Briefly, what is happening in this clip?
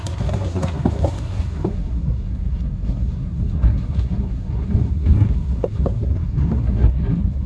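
Truck driving slowly over a rough dirt trail, heard from inside the cab: a steady low rumble of engine and tyres, with scattered knocks and rattles as it rolls over the bumps.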